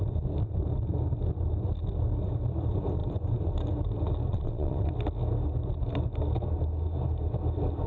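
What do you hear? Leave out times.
Steady rolling noise of a road-bike ride at speed: a low rumble of tyres on asphalt with wind over the microphone, and a few short clicks.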